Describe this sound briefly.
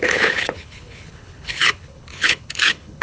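Short scraping strokes of a hand tool working wet masonry filler onto a concrete fence post, coming irregularly.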